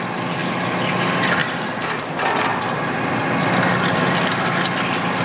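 Large metal lathe running while a big twist drill bores into a steel sawmill mandrel under flood coolant: a steady machine hum with the grinding noise of the cut, growing slightly louder.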